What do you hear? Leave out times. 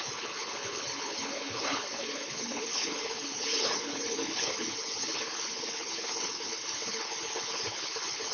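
Steady hiss of compressed air and atomised paint from a gravity-feed spray gun spraying a car's front bumper, with a few faint clicks.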